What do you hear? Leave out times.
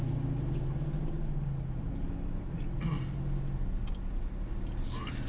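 Steady engine drone and road noise heard from inside a moving truck's cab.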